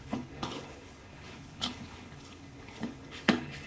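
Hands kneading a soft beetroot dough in a bowl, with a few faint, scattered knocks and taps against the bowl.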